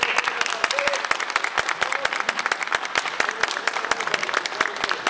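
Audience clapping after a guitar ensemble's performance, with a few faint voices among the claps.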